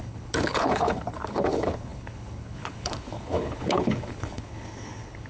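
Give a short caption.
Scattered knocks, taps and rustles of handling aboard a fishing kayak as a small bass is landed.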